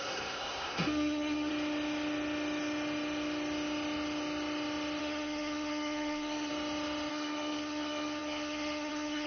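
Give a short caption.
Hydraulic baler's electric motor and pump running with a steady hum.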